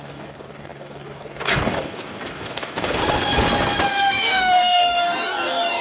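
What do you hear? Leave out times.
A helicopter's rotor and engine run steadily.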